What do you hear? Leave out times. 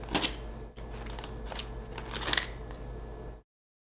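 Metal garlic press clicking and rattling as garlic cloves are pressed, a dense run of small clicks.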